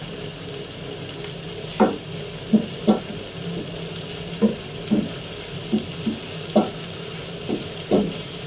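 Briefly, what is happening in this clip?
Sliced onions and bay leaves sizzling in oil in a nonstick frying pan.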